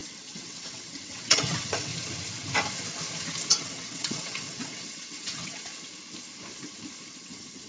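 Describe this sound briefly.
Sliced onions sizzling as they fry in oil in a pot, with a spatula stirring them and now and then knocking and scraping against the pot.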